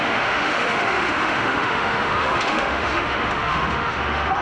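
Steady rush of wind and road noise from a car driving at speed, starting abruptly and staying even throughout.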